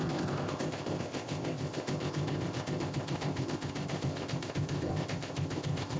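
CNY computerized embroidery machine stitching, its needle clattering in a rapid, even rhythm over a steady motor hum, during a test run while the upper thread tension is being set.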